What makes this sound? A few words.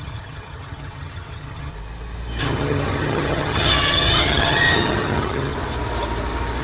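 dump truck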